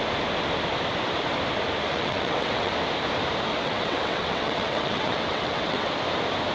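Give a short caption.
The Hinterrhein river rushes over boulders as steady whitewater.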